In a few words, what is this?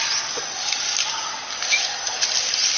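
leaf litter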